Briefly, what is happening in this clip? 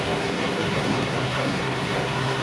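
Diesel engine of a Fiat 1380 DT tractor running steadily under heavy load while pulling a plough through deep mud.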